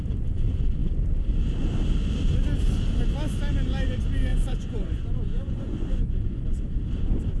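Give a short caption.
Wind rushing over an action camera's microphone in paraglider flight: a steady, heavy rumble of airflow with no break.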